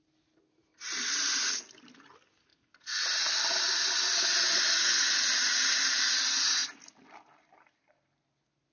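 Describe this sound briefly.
Two-handle bathroom sink faucet running into the basin: three short bursts of water.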